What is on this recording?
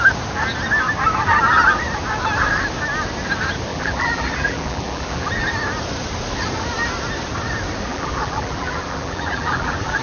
Soundscapes > Nature
Pink footed geese at dusk roosting at Aberlady Bay. End of Storm Amy. Line Audio CM4s, ORTF.
wind, bird-calls, soundscape, nature, geese, field-recording, birds, pink-footed-geese, dusk